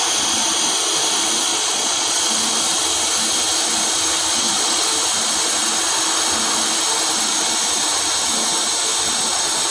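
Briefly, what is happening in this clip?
TIG welding arc on carbon-steel pipe: a steady hiss with a constant high-pitched whine, running evenly without breaks.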